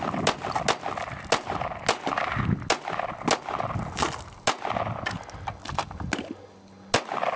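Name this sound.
pistol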